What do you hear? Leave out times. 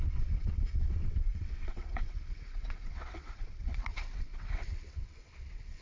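A Mewa sailing dinghy under way in a fresh breeze: water rushing and splashing along the hull, with wind buffeting the microphone.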